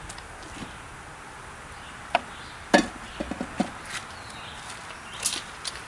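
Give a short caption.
Scattered knocks, clicks and rustles of bricks being set into a cardboard box and the box being handled.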